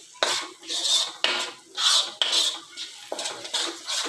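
Metal spatula scraping around a metal kadai, about two strokes a second, as a thick cashew-and-almond paste masala is stirred and fried.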